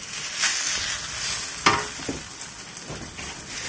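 Kway teow and yellow noodles sizzling in a stainless steel wok while a wooden spatula stirs and scrapes them, with small clicks and one sharp click about two seconds in.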